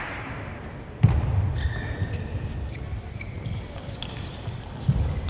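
Table tennis match sounds between points: a hiss that fades over the first second, a low thud about a second in and another near the end, and short high squeaks in between.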